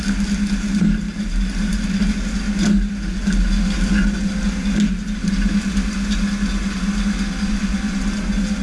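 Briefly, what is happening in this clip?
A fishing boat's engine running with a steady low hum, under a constant rush of wind and sea, with occasional sharp knocks.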